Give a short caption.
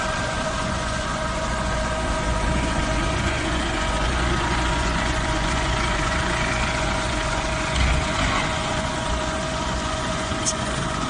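Lonking forklift engine running steadily as the truck carries a heavily loaded pallet.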